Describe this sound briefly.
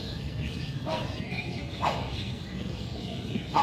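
Many birds calling.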